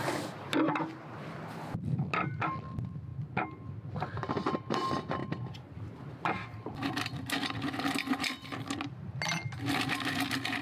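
Glassware knocking and clinking on a wooden table, a few clinks ringing briefly, then ice cubes rattling as a hand scoops them out of a stainless-steel insulated ice container in the last few seconds.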